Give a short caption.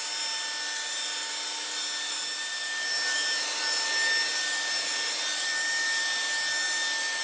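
Corded handheld car vacuum cleaner running with a steady motor whine.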